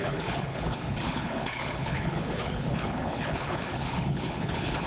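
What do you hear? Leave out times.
Wooden reel of MaxCell fabric innerduct turning on its metal pipe axle as the innerduct is pulled off by hand: a continuous rumbling rattle with faint clicks.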